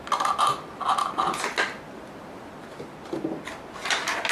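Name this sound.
plastic crinkling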